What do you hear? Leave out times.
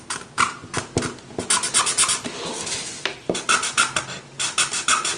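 Pencil scratching on paper in quick back-and-forth shading strokes.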